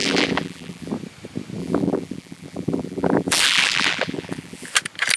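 A single rifle shot from a Zastava M85 Mini Mauser in 7.62x39mm about three and a half seconds in, with a sharp crack that rings off over about half a second: the salvaged primer has fired. A few sharp clicks follow near the end.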